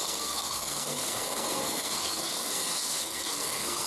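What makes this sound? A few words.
rivet gun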